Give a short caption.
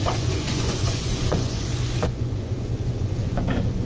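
A wooden spoon stirs and mashes cooked cluster beans in an aluminium pot, with a few light knocks of the spoon against the pot.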